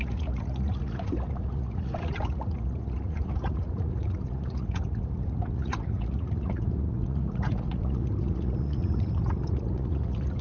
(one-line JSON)
{"title": "Red Flynn Dr, Beacon, NY, USA - Hudson River at Pete And Toshi Seeger Riverfront Park", "date": "2017-10-05 15:20:00", "description": "Hudson River at Pete And Toshi Seeger Riverfront Park, Beacon, NY. Sounds of the Hudson River. Zoom H6", "latitude": "41.51", "longitude": "-73.99", "altitude": "2", "timezone": "America/New_York"}